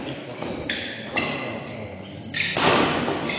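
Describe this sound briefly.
Badminton rally.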